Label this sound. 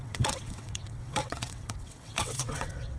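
knife chopping wood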